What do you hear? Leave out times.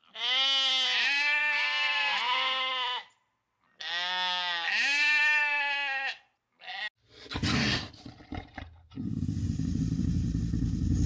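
An animal bleating.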